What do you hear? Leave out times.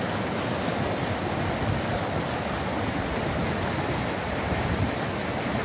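Muddy floodwater rushing down a road and spilling over a concrete kerb in a steady, loud rush.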